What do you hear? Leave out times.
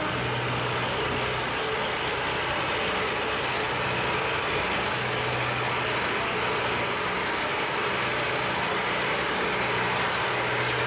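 Tractor engines running steadily: an antique pulling tractor and the larger push tractor moving it back down the pulling track, with no revving or full-power pull.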